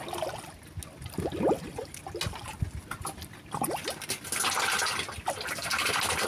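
Water lapping and dripping against the side of a small wooden boat: a few short plops in the first half, then a louder stretch of splashing and trickling in the last couple of seconds.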